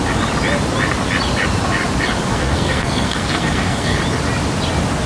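A flock of waterfowl calling, many short overlapping calls, thickest in the middle, over steady low background noise.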